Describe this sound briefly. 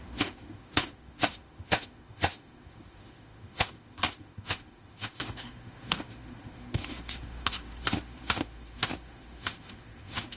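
Kitchen knife slicing carrot and onion on a stainless steel surface.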